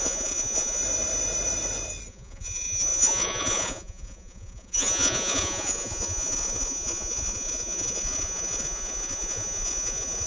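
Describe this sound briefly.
Electric motor and gear drivetrain of a radio-controlled rock crawler whining steadily at crawling speed as it climbs rock.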